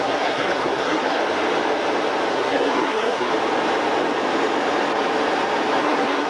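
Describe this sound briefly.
Steady, unbroken engine and airflow noise of a Yak-40 trijet, heard from inside the aircraft.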